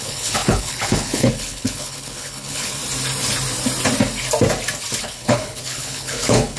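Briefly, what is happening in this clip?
Tap water running into a stainless steel kitchen sink while a metal pot is rinsed by hand, with several sharp knocks of the pot against the sink.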